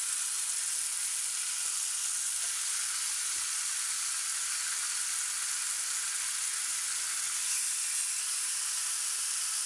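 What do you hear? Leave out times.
Marinated ribs sizzling loudly in hot oil on a ridged grill pan, a steady frying hiss as the pieces are laid in one after another, with a few faint knocks.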